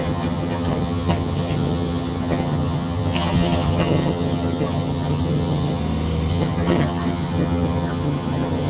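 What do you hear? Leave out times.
Komatsu hydraulic excavator's diesel engine running steadily, with a few scattered sharp knocks of rock and steel.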